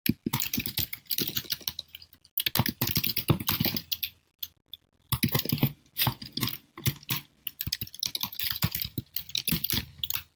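Typing on a computer keyboard: quick keystrokes in short bursts with brief pauses between them.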